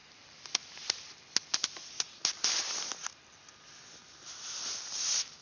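Handling noise of small polished chiastolite stones on a cloth: a run of sharp clicks in the first couple of seconds, then rustling that grows louder toward the end.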